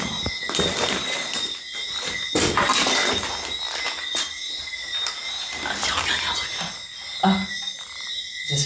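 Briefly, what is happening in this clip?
Paper rustling and objects being shuffled as an old notebook and loose papers are handled and searched through, with irregular clicks and knocks. A steady high-pitched tone sits underneath.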